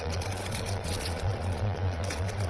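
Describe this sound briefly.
Clear plastic zip bag with a watch inside crinkling and crackling as it is handled, over a steady low hum.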